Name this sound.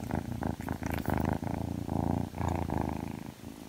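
cat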